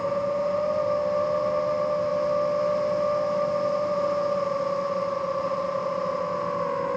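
FPV racing drone's brushless motors and propellers whining steadily in flight, the pitch dipping slightly near the end, picked up close by the camera mounted on the drone itself.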